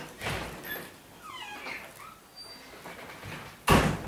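Paper rustling as Bible pages are turned to find a verse, with a short thin squeaky whine about one and a half seconds in and a sharp knock on the table near the end.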